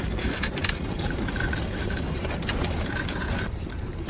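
Wheeled ambulance stretcher rolling over concrete, its metal frame and buckles rattling and jingling, with a sharp clatter near the end.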